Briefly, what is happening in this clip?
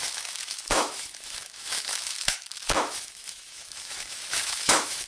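Bubble wrap being crinkled.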